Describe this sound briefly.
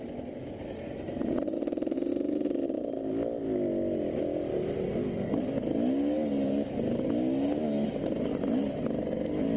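Off-road dirt bike engine ridden up a rocky trail, its revs rising and falling constantly with the throttle.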